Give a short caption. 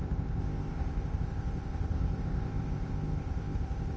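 Steady low drone of an aircraft's engine and rotor noise, as heard aboard while filming from the air.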